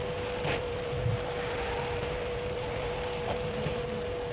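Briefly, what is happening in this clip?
A steady single-pitched hum over an even outdoor background hiss.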